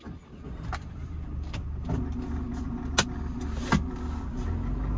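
Mercedes-Benz van's diesel engine started by its push button: it catches just after the start, and its rumble builds up and then holds steady as the van moves off, heard inside the cab. A few sharp clicks come through over it.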